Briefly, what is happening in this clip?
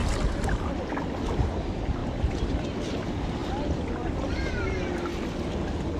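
Kayak paddle strokes splashing in the water, over wind buffeting the microphone.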